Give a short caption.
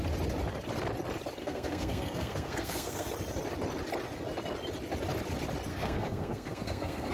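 Freight train of Indian Railways BOBRNL hopper wagons rolling past close by: a steady rumble and rattle of the wheels on the rails.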